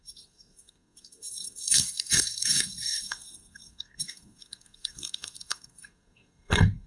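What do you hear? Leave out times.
Metal garlic press crushing garlic cloves: several bursts of crunching as the garlic is forced through the holes, with a few sharp clicks and knocks between them.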